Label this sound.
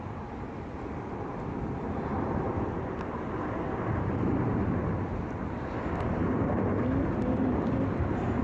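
jet airliner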